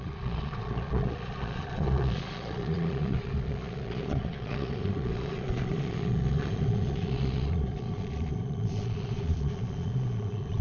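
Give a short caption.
Small wooden fishing boat's engine running steadily while the boat travels across the water.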